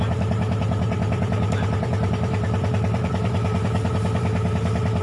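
Fishing boat's inboard diesel engine running steadily with a fast, even chugging.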